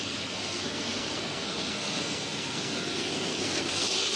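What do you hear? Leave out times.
Union Pacific freight train rolling past.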